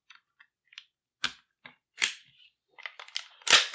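A series of light metal clicks and snaps as the rear end cap of an HK SP5 pistol is pushed onto the receiver and seated during reassembly, ending in a sharp, loud snap near the end.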